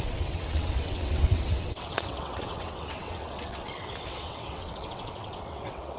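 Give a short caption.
Outdoor ambience of small birds chirping at intervals over a steady background hiss.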